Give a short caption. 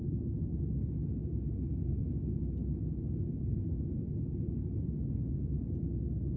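Steady low rumble of a jet airliner in flight, heard inside the passenger cabin: engine and airflow noise.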